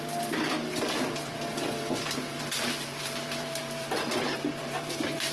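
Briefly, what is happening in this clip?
Hitachi hydraulic excavator running with a steady engine drone as it swings and moves, with several sharp clanks and cracks scattered through.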